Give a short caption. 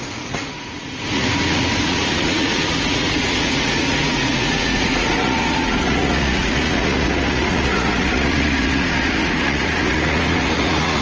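Cut-off saw for roller-shutter boxes running, its blade sawing into a thin painted sheet-metal box profile.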